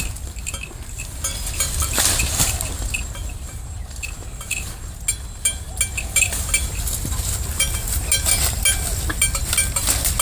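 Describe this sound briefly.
White humped cattle browsing a leafy bush: irregular crackling, snapping and rustling of leaves and twigs as they tear at and push through the foliage, with light clinking.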